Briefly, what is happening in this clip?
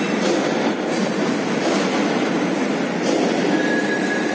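Overhead crane and machinery in a railway freight-wagon repair shed running with a steady, loud rumble.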